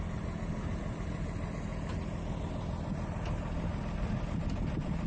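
Slipway winch engine idling with a steady low drone. Uneven louder low sounds come in over the last second or two.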